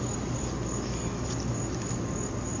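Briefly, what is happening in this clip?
Steady, quiet, high-pitched chorus of insects.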